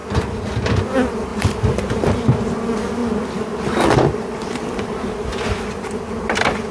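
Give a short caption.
Honeybee colony buzzing in a steady hum from an opened hive, with a few sharp knocks.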